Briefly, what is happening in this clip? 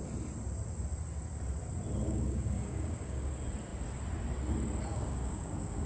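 Crickets making a steady high-pitched drone over a steady low rumble.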